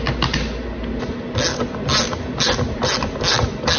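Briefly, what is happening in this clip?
Hand ratcheting screwdriver driving screws into a string trimmer's plastic handle housing.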